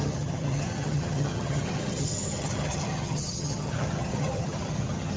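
Double-stack intermodal freight train passing close by: a steady rumble of cars and wheels on the rails, with brief thin high squeals from the wheels now and then.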